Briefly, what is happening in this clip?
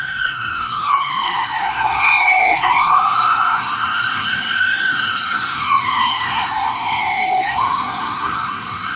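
Sirens of responding fire trucks wailing.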